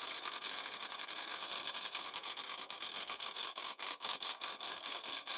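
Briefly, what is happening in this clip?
Homemade scrap-metal machine hammer running.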